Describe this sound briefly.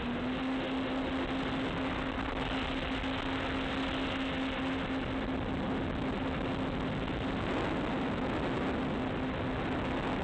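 RC model airplane's motor and propeller running with a steady hum under heavy wind rush on the onboard camera's microphone.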